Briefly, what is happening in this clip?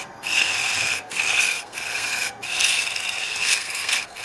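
Electric wood lathe running with a steady hum while a hand-held gouge cuts the spinning wood blank, in repeated bursts of rough scraping and hissing shavings broken by short pauses.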